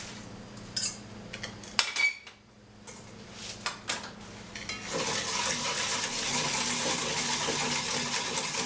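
Hot milk poured from a stainless saucepan into egg yolks in a steel bowl, with a few metal knocks as the pot is handled and set back on the gas burner. From about five seconds in, a wire whisk beats rapidly against the stainless bowl in a steady clatter, tempering the yolks for a crème anglaise.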